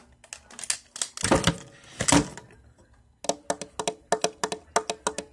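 Close-up ASMR tapping on a hard object near the microphone: a few scattered taps, two louder handling bumps about one and a half seconds in, then a fast run of sharp taps, about six a second, from past the middle.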